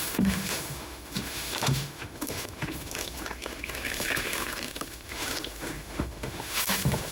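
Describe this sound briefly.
Water pouring and splashing into a plastic tub, with a border collie lapping it up and irregular knocks against the tub.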